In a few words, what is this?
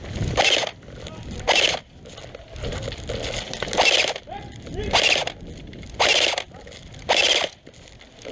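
airsoft gun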